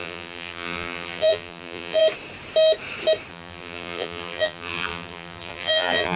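Metal detector's target tone: about six short beeps of one steady pitch, some longer than others, as the search coil sweeps over buried metal.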